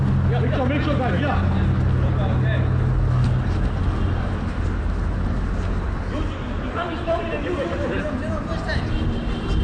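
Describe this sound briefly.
A soccer ball being kicked again and again during a small-sided game, sharp strikes scattered through, with players' distant shouts and calls.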